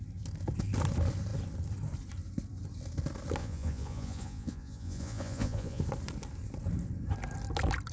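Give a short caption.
Soaked blocks of pure cement crumbled by hand over a tub of water: irregular crunching and crackling.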